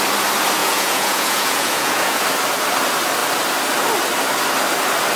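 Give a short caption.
Fire hose streams spraying water onto rubble and splashing: a steady rushing hiss.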